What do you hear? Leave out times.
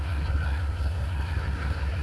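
Diesel locomotive (GE TE33AC, V12 engine) running with a steady low, pulsing rumble as it rolls slowly closer.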